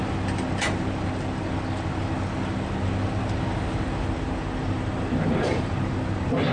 Building site Gartenstraße, Berlin - pulling tight the asphalt milling machine on a truck [I used the Hi-MD-recorder Sony MZ-NH900 with external microphone Beyerdynamic MCE 82]
Berlin, Germany, 21 June 2011